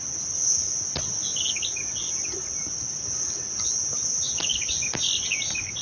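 Crickets trilling steadily and high, with faint bird chirps and a few sharp clicks, one about a second in and a cluster near the end.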